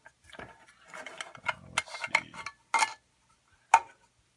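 Metal clicks and rattles from a vintage Boston hand-crank pencil sharpener as its metal shavings canister is worked off the body to expose the spiral cutter assembly. Two sharp clicks stand out, about three seconds in and a second later, the second the loudest.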